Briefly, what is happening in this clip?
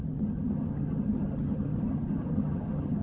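Wind buffeting a helmet camera's microphone as the bike rides along, a loud steady low rumble with a few faint clicks.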